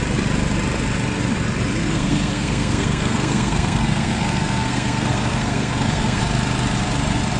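Steady machine drone with a constant low hum and a fainter, higher steady tone, unchanging throughout.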